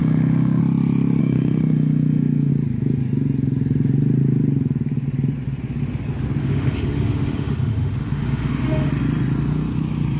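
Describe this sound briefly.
Diesel-hauled passenger train passing close by.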